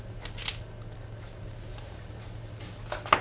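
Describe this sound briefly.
Light clicks and taps of hands handling a power bank, USB plugs and cables on a tabletop.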